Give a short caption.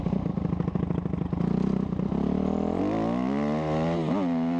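2007 Kawasaki KX250F's single-cylinder four-stroke engine being ridden hard, its pitch climbing and dropping again and again as the throttle is opened and closed, including through a wheelie.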